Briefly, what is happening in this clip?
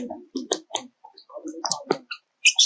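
Scattered sharp clicks and crackles at an irregular pace, with low voices murmuring in between.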